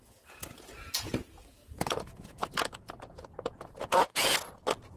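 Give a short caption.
Scattered clicks, knocks and rattles of a dehumidifier's compressor, wiring and plastic base being handled and pulled apart by hand on concrete.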